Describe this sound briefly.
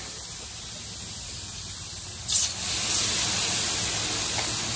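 Chicken breasts sizzling on the hot grates of a preheated gas grill.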